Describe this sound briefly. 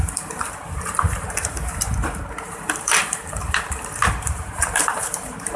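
Plastic packaging and bubble wrap being handled and torn open by hand: irregular rustling with scattered sharp crackles and crinkles.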